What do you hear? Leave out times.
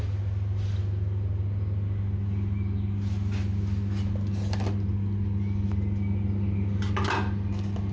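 A steady low mechanical hum, with scattered clicks and handling knocks.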